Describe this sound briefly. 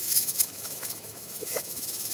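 A steady high hiss with sharp clicks and short rattling swells at uneven intervals.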